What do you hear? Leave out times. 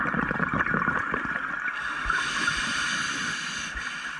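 Scuba diver breathing underwater through an open-circuit regulator.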